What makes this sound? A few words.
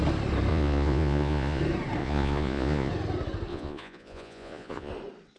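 motorcycle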